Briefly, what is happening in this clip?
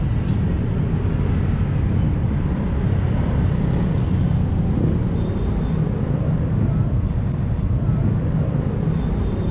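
Busy street traffic: motorcycle and car engines running close by, heard as a steady mix of engine and road noise without pauses.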